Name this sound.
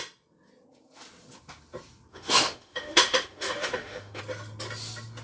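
dog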